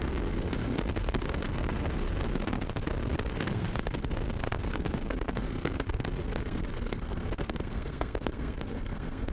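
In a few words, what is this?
motorcycle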